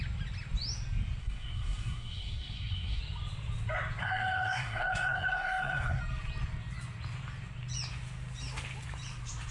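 A rooster crowing once, a single call of about two seconds that starts about four seconds in, over a steady low hum.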